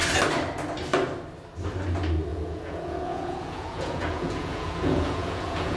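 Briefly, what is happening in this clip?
1985 Hopmann elevator.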